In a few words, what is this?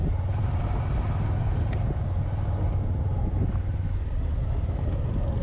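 vehicle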